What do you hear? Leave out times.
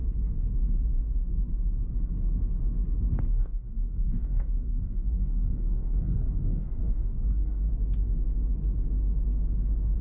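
Car being driven, heard from inside: a steady low rumble of engine and road noise, with a few brief clicks.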